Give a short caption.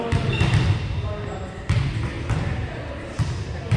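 Voices of several players calling out and chatting during indoor volleyball, over the thuds of a volleyball being hit and bouncing on a hardwood gym floor, echoing in a large hall.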